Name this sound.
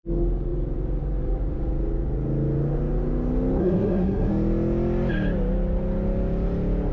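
car engine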